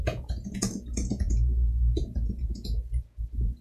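Computer keyboard being typed on: irregular runs of key clicks, over a low steady hum.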